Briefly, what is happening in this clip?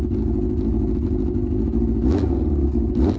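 Yamaha RX1 snowmobile's 1000cc four-stroke four-cylinder engine idling steadily at the exhaust tips, with a bit of a sputter at idle: the carburettors need cleaning.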